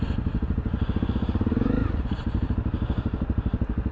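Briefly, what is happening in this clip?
Honda CRF250 single-cylinder trail bike engine running under way, its revs rising and falling with the throttle and gear changes.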